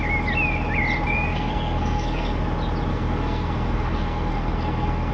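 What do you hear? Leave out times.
A narrowboat's diesel engine running steadily while cruising.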